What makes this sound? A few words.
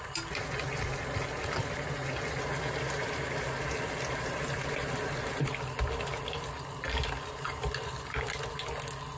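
frying pan cooking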